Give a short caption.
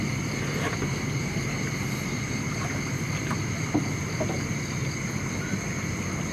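A small boat's motor runs steadily under a constant high drone of night insects.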